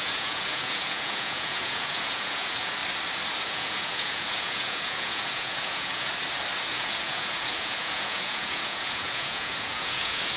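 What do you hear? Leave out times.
Heavy thunderstorm rain pouring down steadily: a constant hiss, with individual drops ticking sharply on nearby wet surfaces.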